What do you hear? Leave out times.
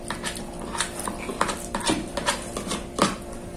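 Eating sounds: a metal spoon tapping and scraping on a plastic plate, with chewing and lip-smacking, as many irregular clicks and taps. A steady faint hum runs underneath.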